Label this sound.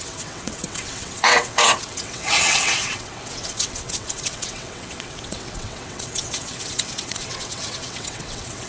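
goose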